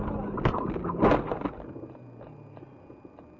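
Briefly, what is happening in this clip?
Car crash: steady road noise.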